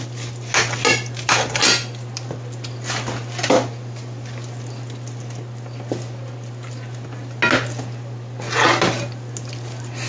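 Dinner plate clinking and clattering as cooked pork spare ribs are pulled apart by hand on it: a quick run of sharp clinks about a second in, then single knocks later, over a steady low hum.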